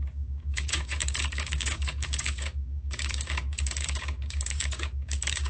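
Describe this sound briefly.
Typing on a Womier K66 mechanical keyboard with unlubed Gateron Blue clicky switches: a fast run of sharp clicks from the keypresses. The typing comes in runs broken by several short pauses.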